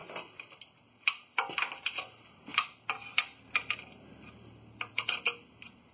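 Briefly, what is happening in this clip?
Hand ratchet wrench clicking in short, irregular bursts as the transmission pan bolts are checked for tightness.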